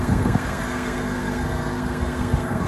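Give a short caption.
Tractor diesel engine idling steadily.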